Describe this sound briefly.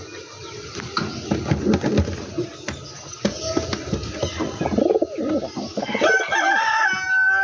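A rooster crowing.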